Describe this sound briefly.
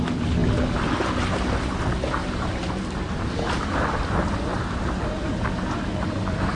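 Wind buffeting a microphone mounted at water level on a paddleboard's nose, a steady low rumble, with water lapping and splashing against the board.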